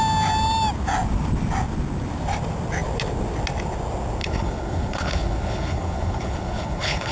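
A dog's squeaky toy gives one long, even squeak lasting about a second. After it come a few scattered sharp clicks as a Patterdale terrier plays with the toy.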